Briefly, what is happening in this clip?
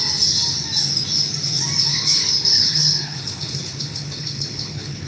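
Morning chorus of birds chirping densely and continuously, with insects mixed in, over a steady low hum.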